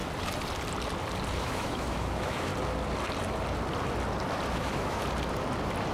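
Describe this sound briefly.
Steady wind and water noise, with a low rumble underneath from a large yacht passing on the river.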